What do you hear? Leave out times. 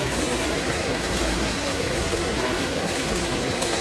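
A train's cars rolling past close by: steady wheel-on-rail noise with faint irregular clicks.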